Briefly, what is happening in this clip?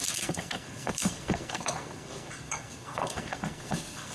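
Fresh coriander sprigs torn by hand and dropped into a stainless-steel mixer jar: a scatter of light, irregular snaps, crackles and rustles.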